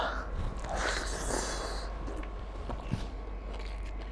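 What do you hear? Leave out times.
Chewing and wet mouth sounds of a man eating mutton curry and rice with his hand, with irregular smacks and clicks throughout. A steady low hum runs underneath.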